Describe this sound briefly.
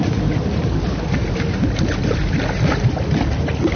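A hooked seven-striped barb (Jullien's golden carp) thrashing and splashing at the water's surface as it is drawn to the bank.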